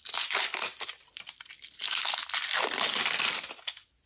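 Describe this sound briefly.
Clear plastic film being torn and peeled off a toy bar, crinkling in several bursts.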